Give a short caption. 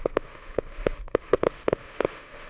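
Star mine fireworks barrage.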